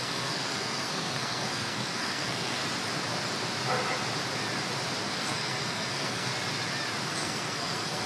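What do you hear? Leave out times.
A loud, high, buzzing chorus of forest animals over a steady rush of falling water from a waterfall.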